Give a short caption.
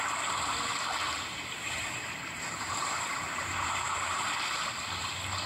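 Ocean waves.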